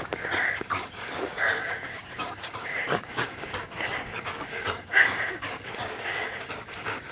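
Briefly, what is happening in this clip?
Dog panting and huffing while playing tug-of-war with a rubber ring toy, with a few knocks from the tussle.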